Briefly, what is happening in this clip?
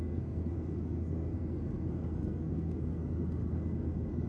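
Steady jet-engine and airflow noise heard inside an airliner cabin.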